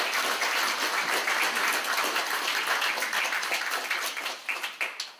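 Congregation applauding, a dense patter of many hands clapping that dies away about four and a half seconds in.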